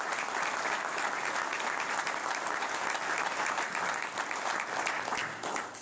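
Audience applauding: many hands clapping at once, fading out about five and a half seconds in.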